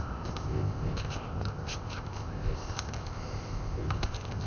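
Foil trading-card pack wrapper being handled and torn open by hand: a scatter of faint crackles and ticks, a little louder about four seconds in.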